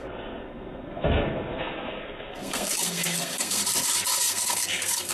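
Hot high-carbon steel cleaver blade quenched in a pan of oil to harden it: a knock about a second in, then dense crackling and sizzling as the oil boils against the blade.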